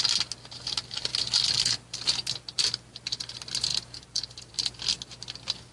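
Small clear plastic baggie crinkling and rustling as it is opened and a small plastic toy figure is pulled out: irregular crackling and clicking, with one sharp snap about two and a half seconds in and fainter handling after it.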